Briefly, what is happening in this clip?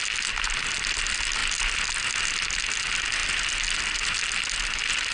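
Snowboard sliding over packed snow: a steady hiss from the base and edges.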